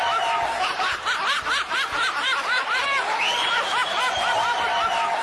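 High-pitched snickering laughter: quick rising-and-falling yelps, several a second, with the same stretch recurring about every five seconds like a loop. It cuts off suddenly near the end.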